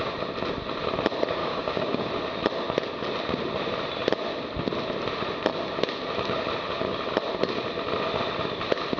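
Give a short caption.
A 111-shot consumer fireworks cake firing tube after tube.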